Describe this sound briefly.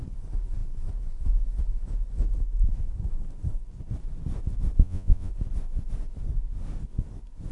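Fingers and a smooth gua sha–style massaging tool rubbing and stroking a fluffy furred microphone cover up close, a dense, scratchy, muffled rustle of many quick strokes.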